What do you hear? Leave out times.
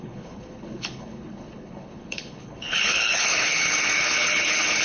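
Bossytoo 12V cordless drill's motor spinning a flexible shaft extension in the chuck, in three trigger pulls.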